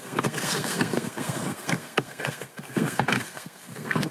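Plastic side body panel of an Arctic Cat M600 Catalyst snowmobile being unfastened and worked loose by hand: a run of irregular clicks and knocks from the quarter-turn fasteners and the panel, with breathing close to the microphone.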